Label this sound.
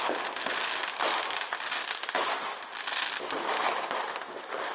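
fireworks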